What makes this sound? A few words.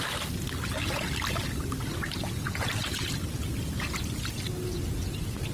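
water splashing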